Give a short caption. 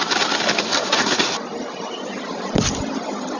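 A small steel trowel scraping through sand.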